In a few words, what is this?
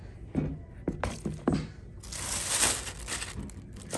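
wrapping paper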